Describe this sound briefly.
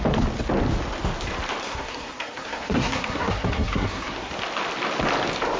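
Rockslide: a light trickle of falling stones.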